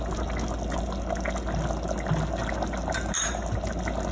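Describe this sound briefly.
Coconut-milk chicken stew simmering in a stainless steel pot, a steady bubbling.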